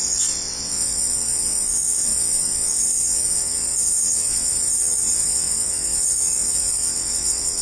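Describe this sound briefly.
Steady high-pitched chorus of forest insects, a continuous drone that does not change, with a few faint clicks.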